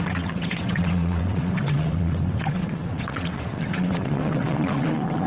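Boots sloshing and splashing through shallow water and wet mud in irregular steps, over a low steady hum.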